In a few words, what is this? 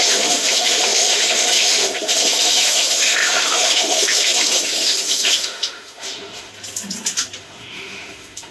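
shower water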